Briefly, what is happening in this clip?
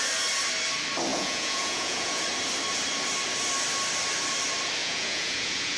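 Twin circular saw blades of an automated log sawmill cutting spruce, a loud steady sawing noise with a faint whine under it. The hiss swells and eases several times as the log passes through the blades.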